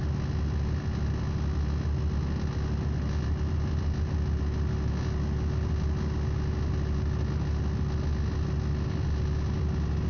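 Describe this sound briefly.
MCI D4500 coach's Cummins ISX diesel engine cruising steadily at highway speed, heard from inside the cabin over steady tyre and road noise.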